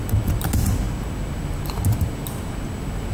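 Computer keyboard being typed on: a few irregular keystroke clicks, bunched about half a second in, again a little past the middle, and once more near the end.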